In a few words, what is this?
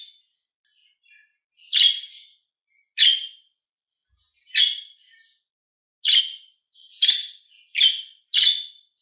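budgie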